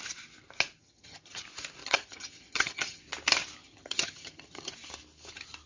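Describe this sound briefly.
Paper banknotes being handled, rustling and crinkling in a dense, irregular run of crisp crackles and snaps.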